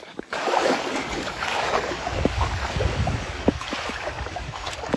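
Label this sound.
river water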